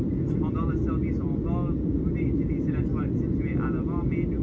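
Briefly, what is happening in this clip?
Steady cabin noise of a Boeing 737 airliner in flight: a constant low rumble of the engines and rushing air heard from inside the cabin, with faint passenger chatter underneath.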